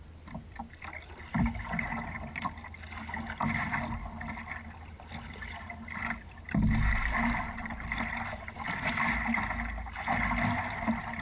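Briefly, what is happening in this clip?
Paddle strokes splashing and water lapping against a paddleboard, heard close up from the board.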